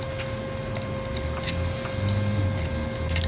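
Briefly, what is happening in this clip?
Small, scattered clicks and taps of a plastic spudger prying at a Google Pixel 3's motherboard and internal parts.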